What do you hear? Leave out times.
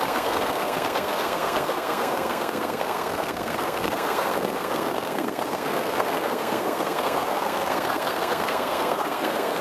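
Motorboat running steadily under way, its engine drone mixed with wind noise on the microphone.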